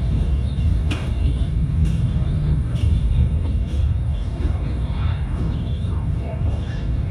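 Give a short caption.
Free-range chickens and chicks foraging.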